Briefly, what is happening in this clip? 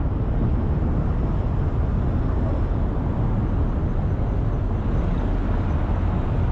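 Steady road and wind noise of a car driving along a city street, a constant low rumble with passing traffic.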